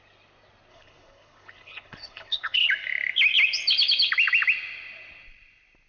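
Birds chirping: a quick run of short, high chirps and trills that starts about one and a half seconds in and fades out near the end.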